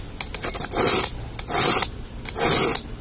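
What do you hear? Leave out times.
A knife blade drawn over and over across a sharpener.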